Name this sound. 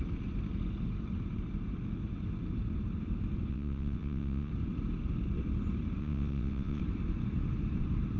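motorcycle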